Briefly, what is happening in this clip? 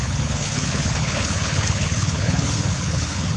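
Steady outdoor background noise: a constant low rumble with an even hiss over it and no distinct events.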